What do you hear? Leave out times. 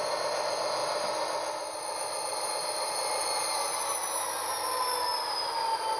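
Model locomotive sound decoder playing an EMD diesel prime mover with a high turbocharger whine through a small sugar-cube speaker.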